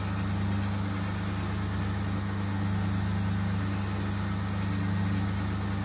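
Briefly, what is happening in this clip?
Belt grinder running with a steady motor hum while a shashka sabre blade's edge is ground on the belt.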